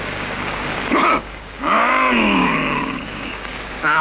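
A man's wordless vocal sounds: a short, harsh burst about a second in, then a long, drawn-out vowel sound whose pitch rises and then falls.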